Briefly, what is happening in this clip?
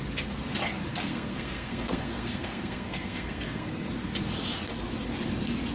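Scattered light clicks and taps of a small circuit board being handled and turned in the fingers.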